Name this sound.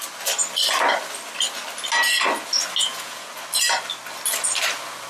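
utensil on pot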